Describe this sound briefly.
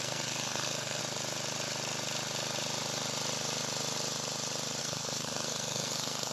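GeoTech GT 430 garden tiller's 161 cc OHV four-stroke petrol engine running steadily while its rotating tines dig through soil.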